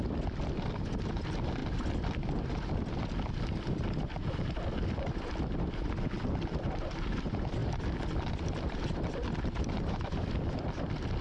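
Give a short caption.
Wind rushing over the microphone of a camera carried on a mountain bike riding a gravel forest road: a loud, steady rush that never lets up.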